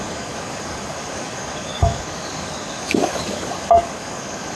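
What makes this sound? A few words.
bamboo chopping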